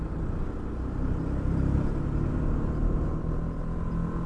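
Motorcycle engine running while riding, under heavy low rumble from wind on the microphone. The engine note rises slowly in the second half.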